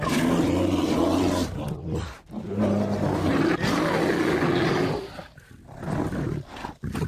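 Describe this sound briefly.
Bear roars and growls, several in a row, some long and drawn out, with abrupt cuts to silence between a few of them.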